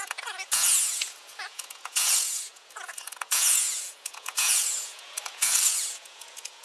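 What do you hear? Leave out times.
Impact wrench removing wheel lug nuts, running in about seven short bursts with brief pauses between them.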